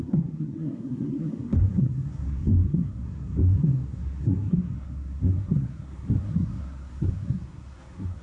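Stage soundtrack of a slow heartbeat-like pulse: low double thumps about once a second. A steady low hum comes in under it about a second in, and the pulse fades toward the end.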